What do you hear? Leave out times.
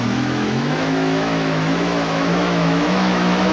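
Supercharged engine of a pro-mod two-wheel-drive pulling truck revving up.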